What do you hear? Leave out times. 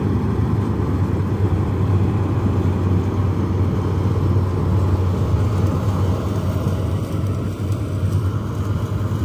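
Malkit 997 combine harvester running steadily as it harvests a grain crop: a constant engine and machinery drone with a low hum underneath.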